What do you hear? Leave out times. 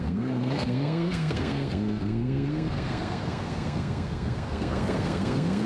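Mitsubishi Lancer Evo 9 rally car's turbocharged four-cylinder engine at full throttle on a gravel stage. The pitch climbs and drops again and again with quick gear changes.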